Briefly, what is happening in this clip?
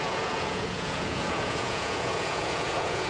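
Jet airliner's engines at takeoff power during the takeoff roll and climb-out.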